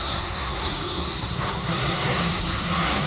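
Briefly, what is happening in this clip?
DIY ESP32 quadcopter's electric motors and propellers whining as it runs, the pitch drifting up and down as the flight controller varies motor speed.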